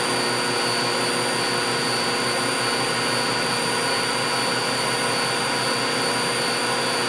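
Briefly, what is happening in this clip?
Steady electrical hum of a powered-up 1985 Bridgeport R2E3 (Boss 8) CNC milling machine standing idle.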